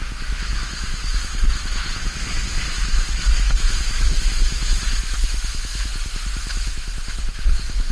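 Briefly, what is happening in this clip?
Wind buffeting a body-worn camera's microphone as a skier descends, a heavy uneven rumble, with the steady hiss of skis sliding over snow above it.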